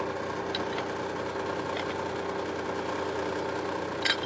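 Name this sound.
diesel engine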